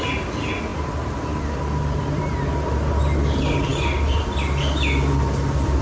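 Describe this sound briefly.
Birds chirping.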